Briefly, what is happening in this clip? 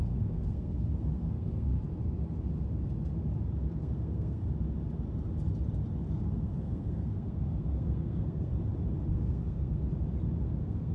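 Steady cabin rumble of an Airbus A350-1000's Rolls-Royce Trent XWB engines at takeoff power, with airflow noise, heard from inside the passenger cabin as the jet leaves the runway and climbs.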